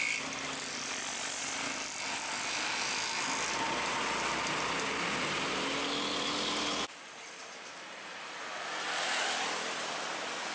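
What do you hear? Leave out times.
Heavy Hino diesel trucks passing close by on a busy road: engine and tyre noise with steady traffic behind.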